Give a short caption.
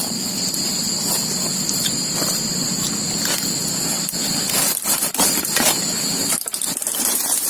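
Crickets chirring in a steady chorus, a continuous high-pitched drone at two pitches.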